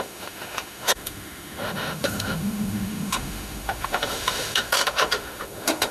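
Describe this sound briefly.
Light clicks and taps of metal parts as a copper chime whistle is handled and offered up under a miniature steam locomotive's footplate.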